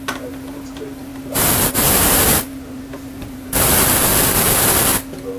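Motor and gear train of a motorized Lego Technic 42007 Moto Cross Bike running in four short bursts, a harsh rattling hiss that switches on and off abruptly, the longest about a second and a half.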